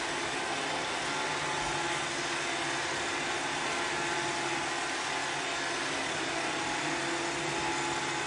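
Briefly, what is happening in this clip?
Roomba robot vacuum running: a steady whirr of its brushes and suction motor, with a steady whine over the hiss.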